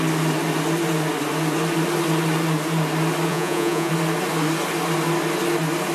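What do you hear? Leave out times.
Dual brushless motors of a converted Double Horse 7000 RC toy speedboat running while the boat is tethered in a bath, its propellers churning and spraying the water.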